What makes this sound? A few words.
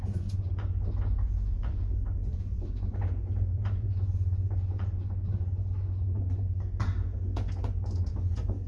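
elevator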